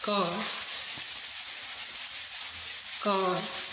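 Dried paint being scrubbed by hand off a hardwood floor: a fast, even back-and-forth scratching, several strokes a second. Twice, about a third of a second in and again near the end, a short squeak falls in pitch.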